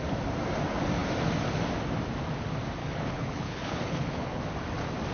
雙獅岩, Jizanmilek - On the coast
On the coast, sound of the waves
Zoom H6 +Rode NT4